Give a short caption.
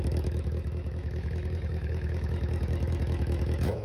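2008 Honda CBR1000RR inline-four motorcycle engine running on its first test start. It idles steadily.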